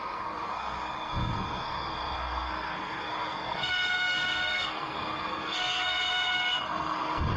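An ACME H0-scale model of the FS E444 electric locomotive, fitted with a DCC sound decoder, sounds two horn blasts through its small speaker midway through. Each blast lasts about a second, with a short gap between them, over a steady hiss. Two faint low thumps come before and after the blasts.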